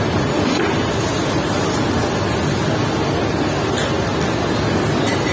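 Hands mixing sliced cucumber salad in a plastic bowl, with two short knocks, one just after the start and one about half a second in, over a steady background noise.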